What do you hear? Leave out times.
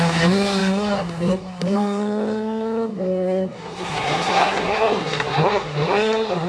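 Rally cars driving flat out on gravel, one after another. Their engines climb in pitch and drop back at each gear change, over the hiss and spray of tyres throwing up gravel.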